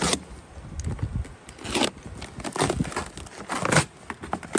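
Cardboard shipping box being slit open with a box cutter, its packing tape ripped and its flaps pulled back, in a string of short rips about once a second.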